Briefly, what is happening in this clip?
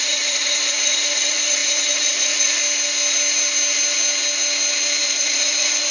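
Festool TS 75 track saw running steadily as it is pushed along its guide rail through a walnut and epoxy slab, a constant motor whine with a high hiss.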